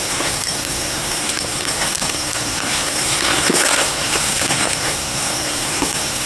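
Small campfire being lit from kindling: faint scattered crackles and snaps of twigs catching and being laid on, with a brief cluster of crackling just before four seconds in and a couple of sharper snaps near the end.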